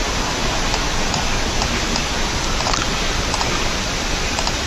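A few faint computer mouse clicks over a steady background hiss, the clearest click about three seconds in.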